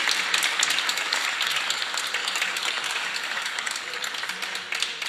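Audience applauding: a dense mass of hand claps that eases off a little toward the end.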